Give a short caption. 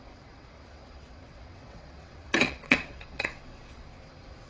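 Glass jars and a glass dish being handled on a wooden table.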